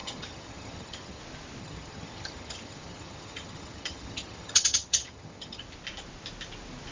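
Small clicks and snaps of a Soul of Chogokin Daizyuzin figure's parts being handled and transformed, with a quick cluster of loud sharp clicks a little past halfway.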